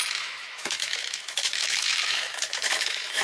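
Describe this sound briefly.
A bottleful of small green balls spilling out of a lifted plastic bottle and clattering onto a hard tabletop.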